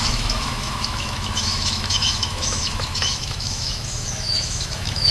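A kitten eating wet food from a plastic tray: a run of small, soft chewing and licking clicks. A few short, high chirps come near the end over a steady low rumble.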